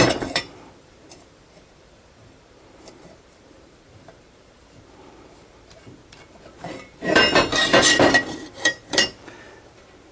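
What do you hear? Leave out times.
Steel tubing and metal tools clanking against a steel welding table as they are picked up and set down.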